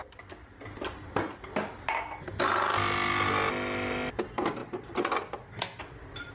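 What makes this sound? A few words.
coffee machine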